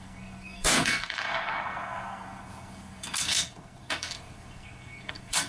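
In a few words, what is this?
rifle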